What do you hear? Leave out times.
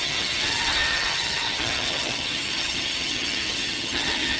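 Canadian Pacific freight train of hopper cars rolling through a sharp curve, its steel wheels squealing against the rails with several high, steady squealing tones over the rumble of the cars.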